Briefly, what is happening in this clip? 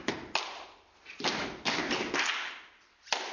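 Group body percussion: many people clapping hands together with heavy thumps, likely stamped feet, in short rhythmic phrases broken by brief gaps. It is a repetition exercise in which the group copies the leader's rhythmic patterns.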